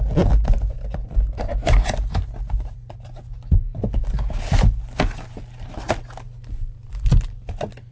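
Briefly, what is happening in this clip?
Plastic wrapping on a box of trading cards and its packs being torn and crinkled by hand, with many sharp clicks and scrapes as the box and packs are handled.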